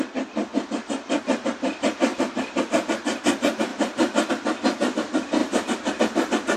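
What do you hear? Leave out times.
Steam locomotive hauling a passenger train.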